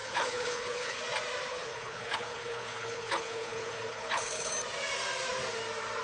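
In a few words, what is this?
countdown timer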